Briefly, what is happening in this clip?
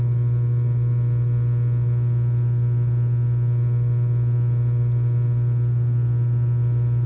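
ATR 72-600 turboprop heard from inside the cabin during the climb after take-off: the six-bladed propeller and Pratt & Whitney PW127 engine making a loud, steady low hum with a row of higher overtones.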